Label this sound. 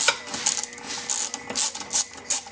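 ratchet wrench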